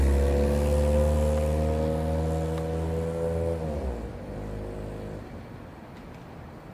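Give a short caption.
Car engine running close by.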